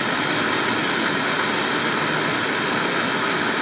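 Gas torch flame hissing steadily, held on a red-hot wire joint while silver solder is fed in for brazing.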